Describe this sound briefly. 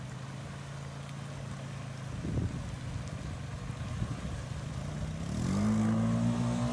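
ATV engine running as the quad wades through shallow water.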